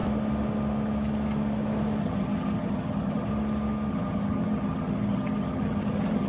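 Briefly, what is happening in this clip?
Steady mechanical drone with a constant low hum that holds one pitch throughout, with a fainter higher tone above it.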